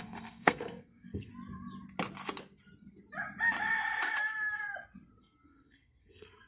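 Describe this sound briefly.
Knife chopping tomatoes on a wooden cutting board, with irregular sharp knocks.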